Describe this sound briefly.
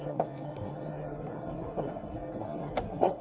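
Skateboard wheels rolling on rough concrete under a steady low hum.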